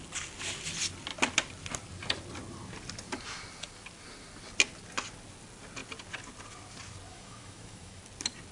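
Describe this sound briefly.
Irregular light clicks and taps of a small hand tool and fittings being handled on a scale model aircraft's dummy engine and gun mounts.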